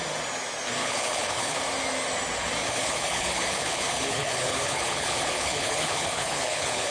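Makita SSP industrial angle grinder's electric motor running with no load on a test run after its burnt-out switch was replaced: a steady loud motor noise with a high whine. The speed dips briefly about half a second in and picks up again.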